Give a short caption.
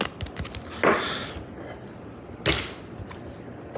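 Hard plastic card holder being handled: a run of small clicks.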